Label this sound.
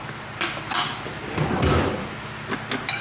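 knocks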